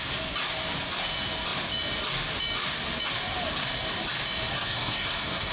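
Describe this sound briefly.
Norfolk & Western Class J 4-8-4 steam locomotive No. 611 approaching slowly, steam hissing.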